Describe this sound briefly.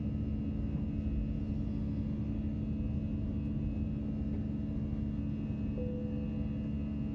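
Cabin noise of an Airbus A320-family jet's engines at takeoff power through lift-off and the first climb, heard inside the cabin over the wing: a loud, steady drone with a thin high whine.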